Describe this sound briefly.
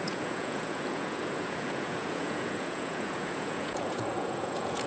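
Steady rushing of a stream's flowing water.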